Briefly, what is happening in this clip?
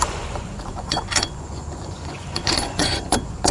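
Small metal clicks and clinks, about a dozen irregular taps, as large washers and knurl nuts are fitted and hand-tightened onto the bolts holding the mast step to the boat's floorboard.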